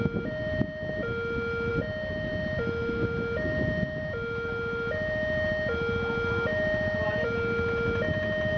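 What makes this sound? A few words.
level crossing alarm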